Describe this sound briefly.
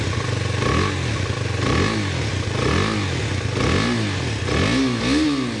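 Husqvarna Svartpilen 250's single-cylinder engine through its stock exhaust, blipped repeatedly.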